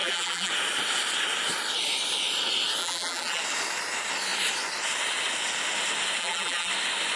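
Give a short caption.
Weco pyrotechnic fireworks lighter stick burning with a steady hiss.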